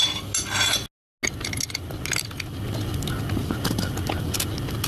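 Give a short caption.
Small steel parts and screws clicking and tapping against one another as they are picked up and fitted by hand, in scattered light knocks.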